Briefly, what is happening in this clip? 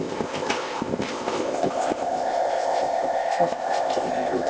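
Railway carriage running along, its wheels clattering over the rails with a constant rumble.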